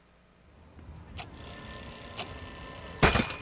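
An alarm clock ringing, starting with a click about one and a half seconds in; near the end there is a loud knock and the ringing stops just after.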